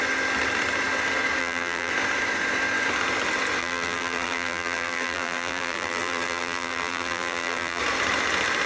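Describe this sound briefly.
Electric stand mixer's motor running at a steady high speed with a constant whine, its beaters whipping a runny egg-and-sugar batter.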